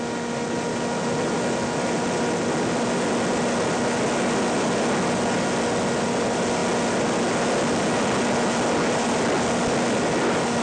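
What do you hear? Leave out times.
Propeller aircraft engine running at a steady pitch, with air rushing past the onboard microphone.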